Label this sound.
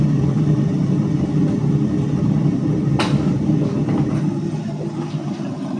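kettle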